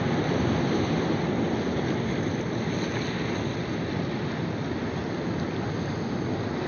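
Steady rush of surf from a rough sea breaking on a rocky shore, mixed with wind, with no single wave standing out.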